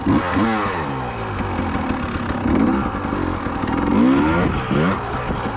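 2020 Husqvarna TE300i two-stroke enduro motorcycle engine revving up and falling back several times under throttle. The loudest rev comes about four seconds in.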